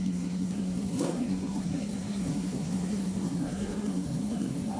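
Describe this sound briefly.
Sport motorcycle engine idling steadily with an even, unchanging hum.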